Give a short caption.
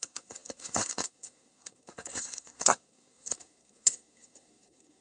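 A moose browsing on snow-covered shrubs.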